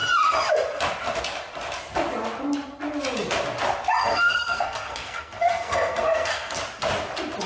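Siberian husky in a wire crate vocalizing in a series of whining, howl-like calls that slide up and down in pitch, about four of them. Frequent clicks and rattles run under the calls as the dog moves about the crate.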